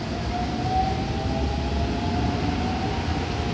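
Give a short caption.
JR West 223 series 2000-subseries electric multiple unit pulling out and accelerating past the platform: a steady rumble of wheels on rail, with the motors' whine rising in pitch early on and again as a later car passes.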